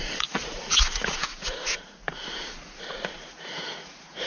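A hiker's heavy breathing and sniffing, out of breath from the uphill climb, with a few sharp knocks in between.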